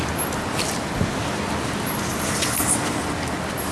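Steady low background noise with a few faint clicks and knocks scattered through it.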